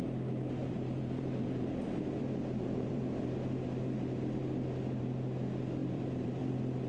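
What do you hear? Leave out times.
Indoor skydiving vertical wind tunnel running at flying speed: a loud, steady rush of air with a low, steady hum from its fans.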